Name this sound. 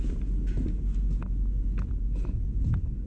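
footsteps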